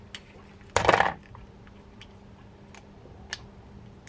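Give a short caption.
Metal tools clinking as a steel deep socket is handled and fitted onto its driver: a few sharp clinks.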